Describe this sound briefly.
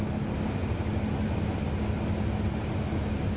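Inside the cabin of a 2012 NABI 40-SFW transit bus, its Cummins ISL9 diesel engine runs with a steady drone and an even hum that does not change in pitch, along with a general vehicle rumble.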